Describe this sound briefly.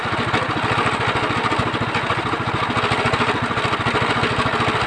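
Homemade engine-driven circular sawmill running loud and steady.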